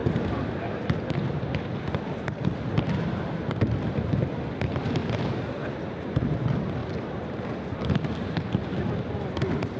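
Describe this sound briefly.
Aikido throws on tatami: irregular slaps and thuds of bodies hitting the mats as partners take breakfalls, many pairs at once, over the murmur of a large hall.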